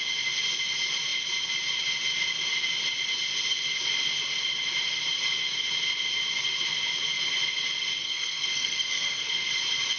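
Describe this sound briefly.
F-15E Strike Eagle jet engines running at ground idle: a steady high-pitched whine over a rushing noise.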